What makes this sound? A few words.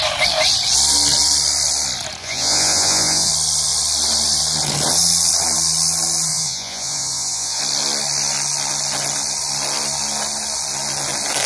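string trimmer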